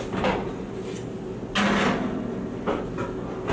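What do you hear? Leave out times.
Oven door of a gas range being handled and a metal muffin tin put in to bake.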